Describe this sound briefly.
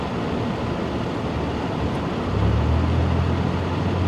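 Steady low hum of idling truck engines with even background noise.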